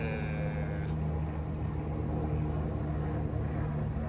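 Dry-erase marker writing on a whiteboard, with a short squeak in the first second, over a steady low mechanical hum like an idling engine.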